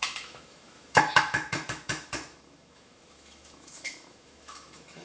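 A hen's egg being cracked against the rim of a glass baking dish: one sharp tap, then a quick run of about seven sharp taps about a second in, and a couple of faint clicks near the end as the shell is pulled apart.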